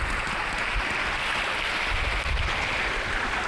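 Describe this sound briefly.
Steady rush of a mountain stream running over rocks, with a few low rumbling bumps.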